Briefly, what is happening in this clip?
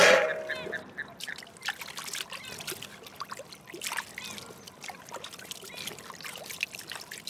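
Water pouring and trickling amid many small clinks and knocks.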